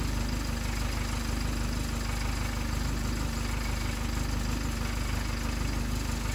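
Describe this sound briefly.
A single-deck bus's diesel engine idling steadily at the rear, with a constant low rumble and hum.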